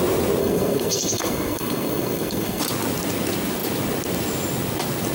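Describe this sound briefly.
Dark-eyed junco pecking at seed in a metal feeder tray: irregular sharp clicks and taps of bill and seed on the metal.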